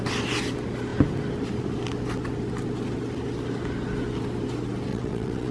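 Steady low background hum, with a short soft rustle of yarn drawn through crochet stitches near the start and a single small click about a second in.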